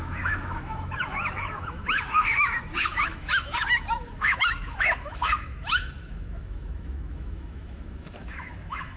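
A dog barking in a fast run of short, sharp barks, about three a second, from about one and a half seconds in to about five and a half seconds in, then a few fainter yaps.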